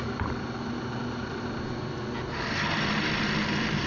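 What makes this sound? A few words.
drill press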